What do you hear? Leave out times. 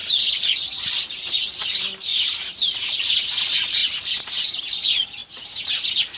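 Dense chorus of many small birds chirping without a break.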